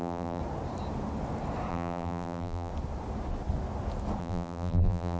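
Steady low background rumble of an outdoor car lot, with one brief thump about four and a half seconds in.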